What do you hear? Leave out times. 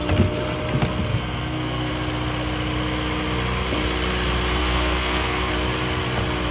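Kubota KX080-4 excavator's diesel engine running while its hydraulics work a timber grab.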